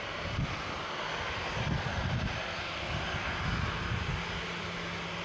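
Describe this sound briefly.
Boeing 737-800's twin CFM56-7B turbofan engines at taxi power as the airliner rolls toward and past, a steady jet whine and rush that grows louder throughout.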